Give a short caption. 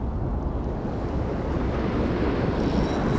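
Steady rushing noise of wind buffeting the microphone over fast, churning river water.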